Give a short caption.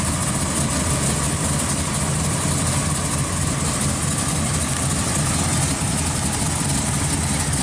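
Pontiac Ventura II's engine idling with a steady, deep exhaust rumble as the car creeps past at walking pace.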